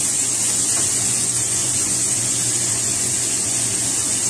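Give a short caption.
Stuffed pastries frying in hot oil in a pan.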